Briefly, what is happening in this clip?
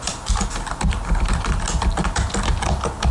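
Typing on a computer keyboard: a steady stream of rapid, irregular key clicks with short pauses between runs.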